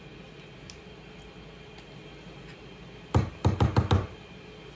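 Five quick, loud knocks in under a second, about three seconds in, from a collapsible measuring cup full of ricotta being tapped while the cheese is measured out.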